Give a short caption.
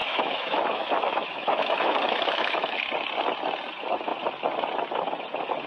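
Quad bike (ATV) engine running while being ridden.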